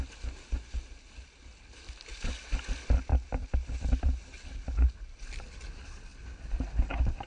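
Wind buffeting the microphone and water slapping and splashing against the hulls of a Hobie catamaran under sail, in uneven gusty thumps with spattering splashes.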